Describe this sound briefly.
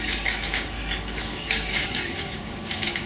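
Hobby knife trimming soft flashing from a cast foam wing: faint, irregular small clicks and scrapes of the blade through the foam edge.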